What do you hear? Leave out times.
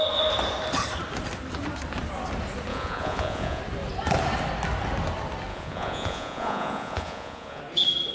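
Indoor handball game in a sports hall: players shouting and calling to each other over the ball bouncing and thudding on the court floor, all echoing in the hall.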